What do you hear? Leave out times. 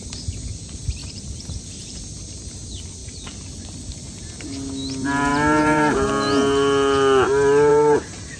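Zebu-type cattle mooing.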